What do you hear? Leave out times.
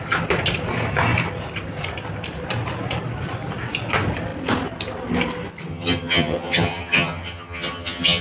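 Eating sounds: soft chewing and mouth smacks as rice and fish are eaten by hand, with fingers mixing rice on plates.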